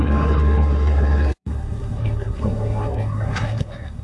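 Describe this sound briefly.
Motorboat engine running steadily under way, a low hum.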